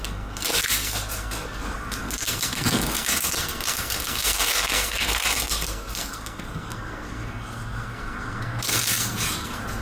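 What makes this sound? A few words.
foil wrapper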